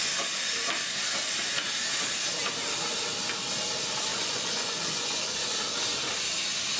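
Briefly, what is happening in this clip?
Steady loud hiss of steam venting from a 15-inch gauge Romney, Hythe & Dymchurch Railway steam locomotive.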